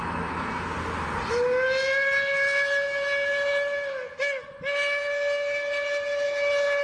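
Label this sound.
steam whistle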